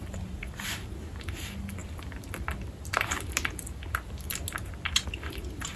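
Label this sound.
puppy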